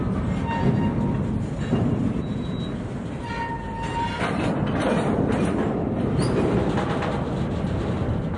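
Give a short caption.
New York & Atlantic freight train rolling past close by, wheels clattering and cars clanking over the rail joints.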